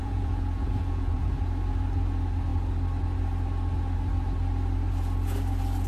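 Jeep Gladiator's V6 engine idling steadily, a low, even rumble.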